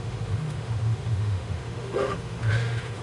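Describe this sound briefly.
Low, steady background hum that wavers slightly.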